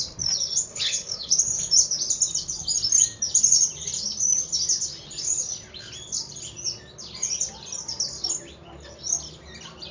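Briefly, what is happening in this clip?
Small cage birds chirping.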